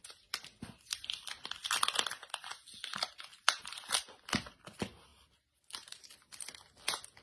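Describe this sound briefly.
Adhesive phone-wrap film being peeled and handled.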